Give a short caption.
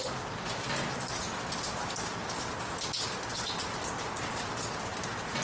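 Steady rain: a soft, even hiss with many sharp, irregular ticks of single drops striking.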